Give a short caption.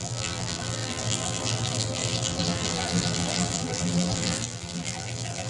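Mash water being recirculated by the pump of an all-in-one electric brewing system, pouring from the return arm and splashing steadily into the water in the stainless kettle, with a steady low hum beneath.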